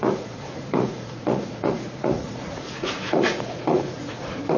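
Handwriting on an interactive whiteboard: a run of short, sharp pen strokes and taps, unevenly spaced at roughly two a second, fairly faint.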